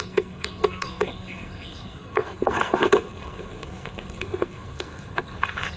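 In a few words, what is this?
starter relay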